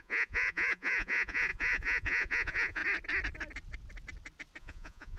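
Mallard duck call blown in a long series of quacks, about four a second and loud at first, then quicker and fainter toward the end.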